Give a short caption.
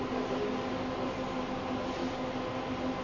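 Tram in motion at a steady speed: a continuous rumble of wheels on rails, with a steady hum.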